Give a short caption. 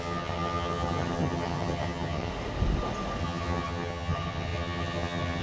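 LNER Azuma high-speed train rolling past along the platform as it arrives: a steady rumble of the carriages with a faint whine that sinks slightly in pitch as it slows.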